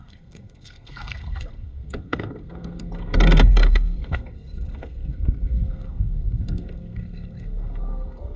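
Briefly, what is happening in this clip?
A spinning rod and reel being worked and a crappie swung into the boat and unhooked by hand: a run of clicks and rattles.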